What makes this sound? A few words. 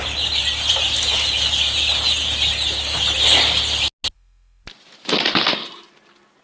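chicks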